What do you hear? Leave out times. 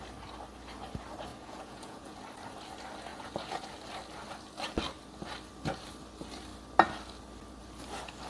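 Wooden spoon stirring flour into hot liquid in a stainless steel saucepan as it stiffens into a thick dough, with irregular scrapes and several sharp knocks of the spoon against the pan. A faint steady hum lies underneath.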